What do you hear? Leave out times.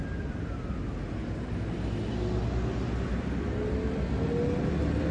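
Emergency vehicle siren wailing.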